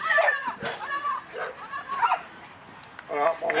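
A handler calling short, shouted commands to a dog during an agility run, with a sharp knock a little under a second in.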